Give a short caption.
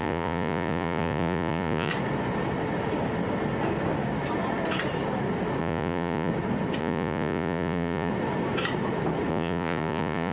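Cabin noise of an Aizu Railway AT700 diesel railcar running along the line: a steady rumble of engine and wheels on rail, with scattered sharp clicks.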